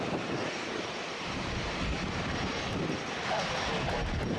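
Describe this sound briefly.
Boeing 737-800 airliner on final approach, its CFM56-7B turbofan engines making a steady jet noise with a thin high whine.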